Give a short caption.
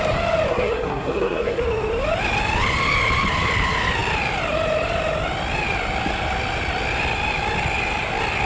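RC4WD Bully 2 rock crawler's electric motor and drivetrain whining as it drives, the pitch rising and falling with the throttle.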